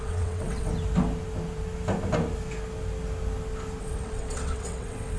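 Hands pinching and pressing a potato-stuffed paratha dough ball closed, giving faint soft handling sounds and a few light clicks, the sharpest about four and a half seconds in, over a steady faint hum.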